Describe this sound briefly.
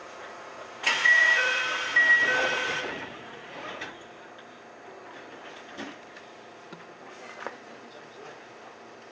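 Kintetsu electric commuter train standing at a station, heard from the driver's cab.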